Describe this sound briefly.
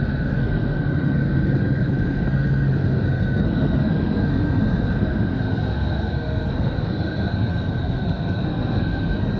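Neptune's radio and magnetic-field emissions, recorded by Voyager 2 and converted to sound: a steady dense hiss over a low drone, with two steady high whistling tones.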